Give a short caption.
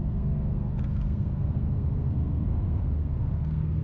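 The 1968 Charger's swapped-in 5.7 Hemi V8 running steadily with a deep, even drone.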